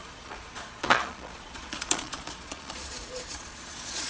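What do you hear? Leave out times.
Cardboard box being handled during unboxing: scattered taps, scrapes and rustles of cardboard.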